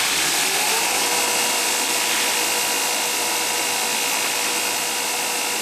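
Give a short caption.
Knife maker's belt grinder starting up.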